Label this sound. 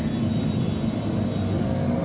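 motorcycle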